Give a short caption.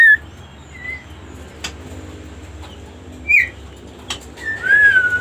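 Kaso-kaso songbird whistling in short clear phrases.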